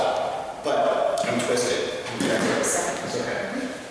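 A man's voice talking, with no other clear sound above it.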